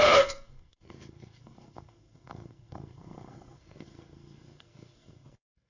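Domestic cat gives one short, loud cry, then purrs steadily in a low, pulsing rhythm of about two to three beats a second. The purring cuts off suddenly near the end.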